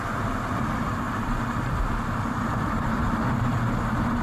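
Hero Super Splendor 125 cc single-cylinder motorcycle cruising along a road, its engine running steadily under wind and road noise on the bike-mounted microphone, growing slightly louder toward the end.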